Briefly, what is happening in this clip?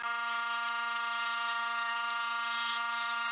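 Scroll saw running and cutting through a wooden stencil blank: a steady buzzing hum with the rough rasp of the blade in the wood.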